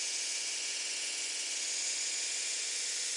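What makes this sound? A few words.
electric toothbrush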